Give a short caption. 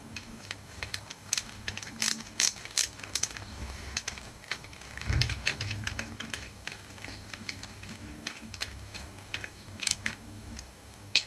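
Small metal clicks, ticks and clinks of hand tools and engine parts being handled, with several runs of quick clicking, as screws are fitted back into a Stihl FS51's small two-stroke engine.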